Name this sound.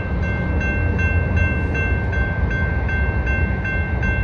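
crossing bell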